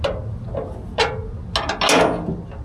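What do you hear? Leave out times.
Metal hand tools clinking and clicking as a ratchet wrench is picked up and worked on a bolt.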